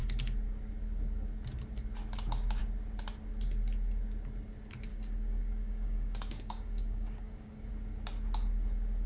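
Computer keyboard keystrokes and mouse clicks at an irregular pace, some in quick clusters, over a steady low hum.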